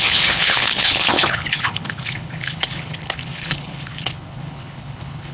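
Wet mud being handled and worked: about a second and a half of dense wet rustling at the start, then a few separate wet clicks and drips, then quieter.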